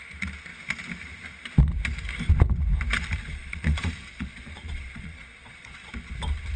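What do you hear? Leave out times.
Hockey game heard from inside the goal: skate wheels rolling on the rink floor.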